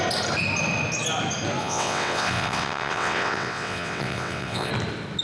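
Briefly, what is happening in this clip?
Basketball game in a gym: sneakers squeaking on the hardwood court in many short, high squeaks, with a basketball being dribbled and players' voices echoing in the hall.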